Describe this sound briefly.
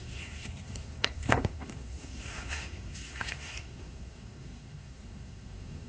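Clear plastic sleeve pages of a binder being handled and turned.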